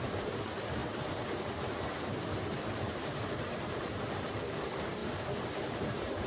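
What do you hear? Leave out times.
Waterfall spilling into a shallow creek pool: a steady, even rush of water.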